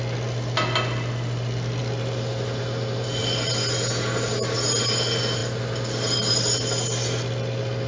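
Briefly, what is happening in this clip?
Bench disc sander running with a steady hum while a steel part is ground against the disc in several rasping passes, trimming it down because it sits a little high.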